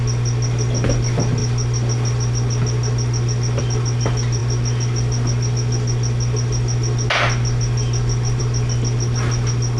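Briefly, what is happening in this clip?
Steady low hum with a thin high-pitched whine over it, the running sound of reef-aquarium equipment such as pumps.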